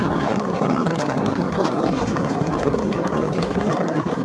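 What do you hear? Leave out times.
Steady wind rushing over the camera's built-in microphone, an even noisy hiss with no distinct events.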